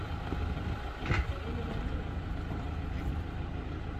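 Vehicle engine idling steadily, with a short louder knock just over a second in.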